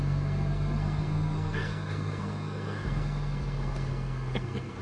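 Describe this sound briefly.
Honda Gold Wing touring motorcycle's engine running steadily at cruising speed, with wind and road noise.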